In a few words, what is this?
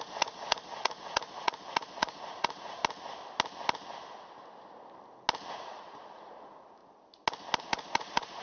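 rifle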